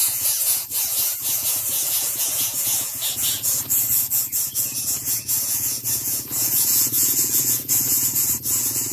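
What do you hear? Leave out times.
Greater coucal nestlings begging in the nest as the adult feeds them: a steady, high, hissing squeal that flickers rapidly, over a low steady hum.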